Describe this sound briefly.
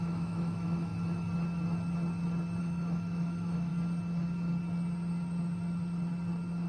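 Emco Unimat SL mini lathe's small electric motor and spindle running steadily with a constant hum while a centre drill is fed by hand into the turning workpiece.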